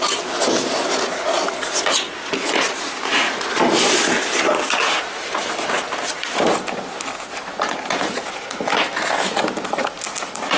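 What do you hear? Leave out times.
A leather seat cover with its fabric lining being handled and pulled over a motorcycle seat: irregular rustling and scuffing with many short, sharp clicks and light knocks.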